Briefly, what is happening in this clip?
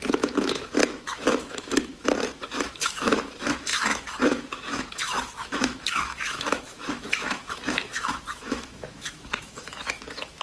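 Clear ice cubes being bitten and chewed.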